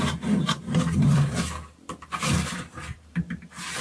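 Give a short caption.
An empty plastic drum being handled and turned over on a table top.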